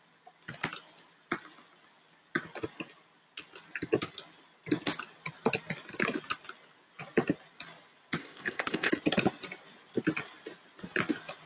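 Computer keyboard being typed on: fairly faint, quick bursts of keystrokes with short pauses between them, as short terminal commands are entered.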